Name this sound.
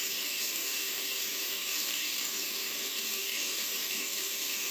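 band saw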